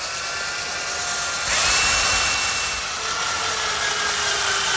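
Electric drill running, pre-drilling screw holes through a hinge and then driving a screw into it. It is a steady whine that jumps up in pitch and loudness about two seconds in, then drops back and sinks slightly in pitch.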